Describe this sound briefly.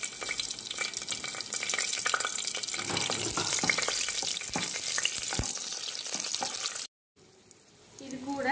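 Green chillies and whole spices sizzling and crackling in hot oil in a pressure cooker, stirred with a wooden spatula: the tempering stage of a biryani.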